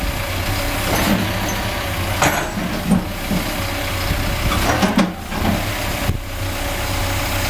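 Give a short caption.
Caterpillar 420F backhoe loader's diesel engine running steadily, with a few short knocks.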